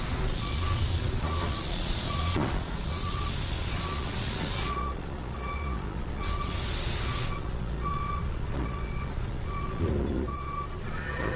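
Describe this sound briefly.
Telehandler's reversing alarm beeping in an even series over its diesel engine running steadily.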